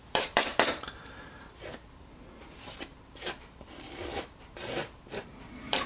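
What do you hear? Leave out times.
Metal palette knife scraping oil paint in many short strokes.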